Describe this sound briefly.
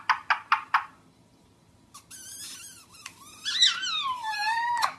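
Indian ringneck parakeet and a person calling to each other through a cardboard tube. First comes a quick run of about ten clicking pulses.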